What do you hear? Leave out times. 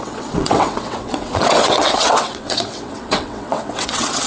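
Cardboard box and plastic accessory bags handled by hand: irregular rustling, scraping and crinkling.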